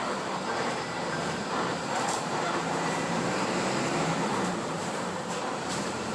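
Inside a Mascarello Gran Via / Volksbus 17-230 OD city bus on the move: the diesel engine and road noise make a steady rumble with hiss.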